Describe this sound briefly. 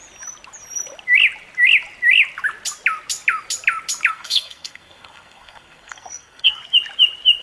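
Songbirds chirping and trilling in bursts of rapid repeated notes, with quieter gaps between the bursts.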